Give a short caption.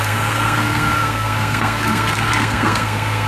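John Deere 892D LC excavator with a Waratah processing head at work: a steady diesel drone with hydraulic whine that shifts in pitch as the boom swings and the head works.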